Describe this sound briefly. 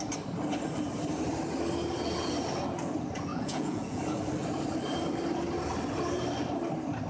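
Mack work truck's diesel engine running loud under way, heard in the cab with heavy rumble.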